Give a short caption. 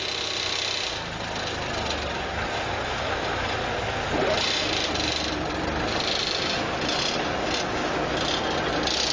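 Truck-mounted concrete mixer pump at work: its engine running steadily under machinery clatter.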